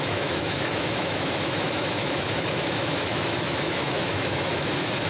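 Steady rush of a small waterfall cascading over rocks in a stream.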